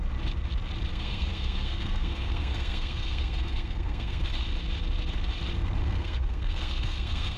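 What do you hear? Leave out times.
BMW R 1200 GS Adventure's boxer-twin engine running under way, its pitch rising and falling with the throttle, under heavy wind noise on the microphone.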